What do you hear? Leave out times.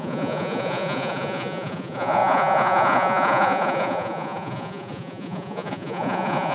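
A woman's slow, deep ujjayi breathing held in downward facing dog.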